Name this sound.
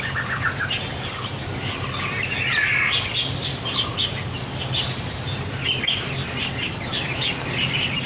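birds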